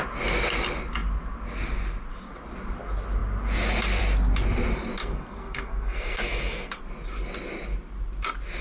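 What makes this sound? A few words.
breathing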